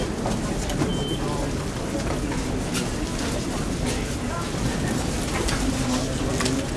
Berlin, Friedrichstr., bookstore - christmas bookstore 2010
Berlin, Germany